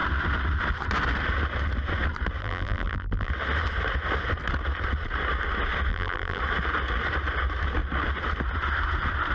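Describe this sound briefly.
Steady rushing noise of a cross-country ski gliding over packed snow, heard through a camera mounted on the ski, with low wind rumble on the microphone.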